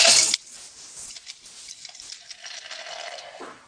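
The tail of a man's voice in the first half second, then near silence: no sound of the bead chain pouring out comes through.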